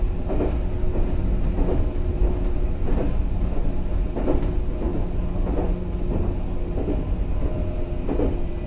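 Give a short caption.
Meitetsu 6000 series electric train running at steady speed, heard from on board: a continuous rumble and steady hum.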